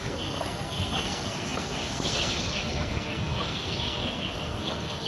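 Outdoor garden ambience: birds chirping in repeated short clusters over a steady background hiss.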